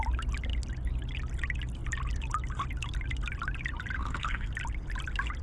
Eichepark, Berlin, Deutschland - river Wuhle, water flow, aircraft
sound of the river Wuhle, about 1km after its source. departing aircraft crossing from th east.
(SD702, AT BP4025)
Berlin, Germany, 28 March 2015, ~17:00